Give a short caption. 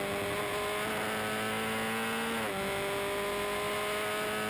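Onboard sound of a Formula Ford 1600 single-seater's four-cylinder Ford Kent engine at racing speed.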